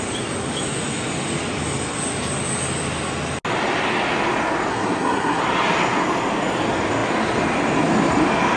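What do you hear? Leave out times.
Jet aircraft noise in three edited segments. First a Boeing 777 freighter rolls down the runway just after landing.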